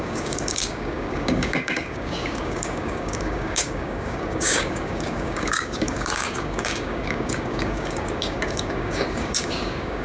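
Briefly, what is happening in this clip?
Close-up eating of raw crab: chewing and biting into crab legs, with many short, sharp cracks and crunches of shell scattered throughout.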